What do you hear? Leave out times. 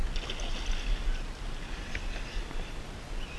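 Water washing and splashing against a kayak hull as it moves across the bay, over a steady low wind rumble on the microphone.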